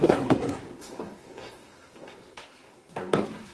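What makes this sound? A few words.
applause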